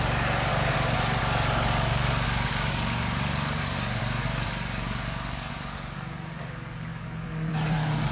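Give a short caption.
Toro zero-turn riding mower engine running steadily as the mower drives across the lawn.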